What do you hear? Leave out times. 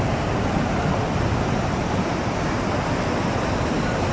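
Steady rushing roar of fast-flowing floodwater pouring down a street.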